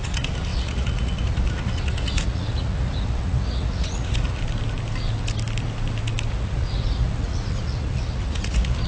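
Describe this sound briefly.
Cat crunching dry kibble from a bowl.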